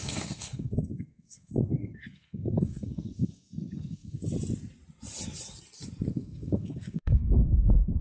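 Wind rumbling on the microphone in uneven gusts, with a hiss, cutting in and out several times. It grows loud just before the end.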